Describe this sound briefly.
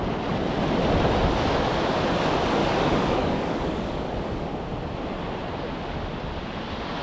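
Sea surf breaking on a beach, the wash swelling and fading in three surges, with wind buffeting the microphone.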